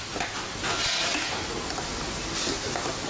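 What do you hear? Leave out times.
Wooden spatula stirring and breaking up mashed potatoes in a stainless steel bowl.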